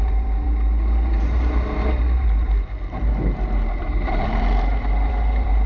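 Pit bike's single-cylinder engine running under way through a turn, heard from an onboard camera with wind buffeting the microphone. The sound drops briefly about halfway through.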